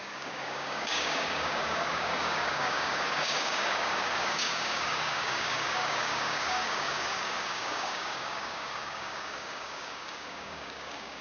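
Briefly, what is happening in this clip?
Ferrari California's V8 pulling away under hard acceleration.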